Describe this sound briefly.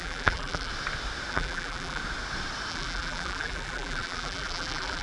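A steady rainforest background hiss with a low rumble of wind and handling on the microphone, broken by a few sharp knocks of footsteps on wooden boardwalk planks.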